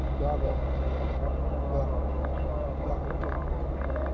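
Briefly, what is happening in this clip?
Steady low drone of a car's engine and tyres on the road, heard from inside the cabin while driving.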